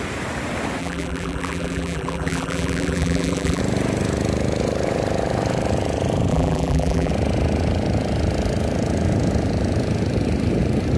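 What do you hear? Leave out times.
Sea surf washing and rushing in the shallows with wind on the microphone.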